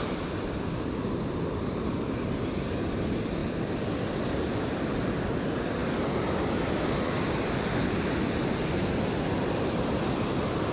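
Ocean surf breaking on a sandy beach: a steady, unbroken rush of waves, with wind on the microphone.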